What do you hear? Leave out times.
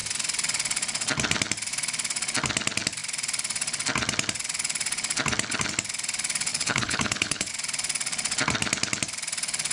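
1/8-scale Galloway hit-and-miss model gas engine with spark-plug ignition, running in its hit-and-miss cycle.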